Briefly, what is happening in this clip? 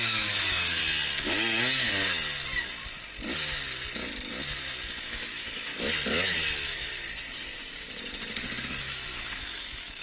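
Dirt bike engine revved up and down again and again in short throttle bursts, the pitch climbing and falling with each one.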